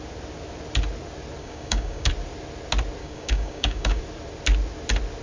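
Keys tapped on a computer keyboard: about ten separate, unevenly spaced clicks, over a steady low background hum.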